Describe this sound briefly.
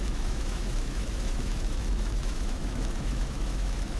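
Car driving at speed on a wet expressway in heavy rain: a steady low road and engine rumble under the even hiss of rain and wet tyres, with a low hum that swells and fades a few times.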